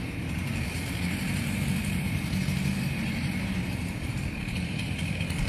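An engine idling steadily with a low drone.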